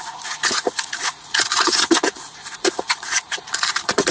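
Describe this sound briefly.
Hands scooping and moving dry shredded-paper worm-bin bedding: irregular papery rustling and crinkling in quick clusters with short gaps.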